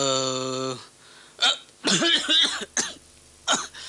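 A person's voice: a drawn-out, steady-pitched "aah" lasting about a second, then coughing and short strained vocal sounds.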